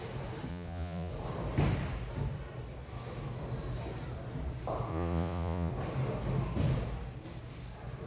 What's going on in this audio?
Soundscapes > Indoors
AMBSprt-Samsung Galaxy Smartphone, CU Bowling Alley, Ball Drops, Pins Crash, Walla Nicholas Judy TDC
A bowling alley ambience - bowling ball drops, pins crash and walla.